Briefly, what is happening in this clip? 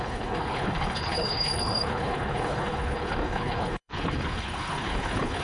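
Vintage Massey Ferguson tractor engine running steadily as it pulls a ground-wheel-driven Massey Ferguson 718 automatic potato planter, with clicks and rattles from the planter's metal works.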